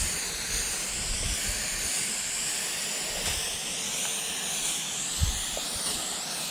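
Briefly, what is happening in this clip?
Aerosol spray-paint can spraying: a short spurt, a brief pause.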